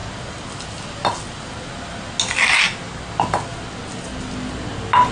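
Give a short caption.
Metal spoon clinking and scraping against a stainless steel bowl while stirring raw beef with seasoning paste.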